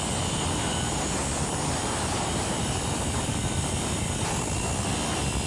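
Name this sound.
angle grinder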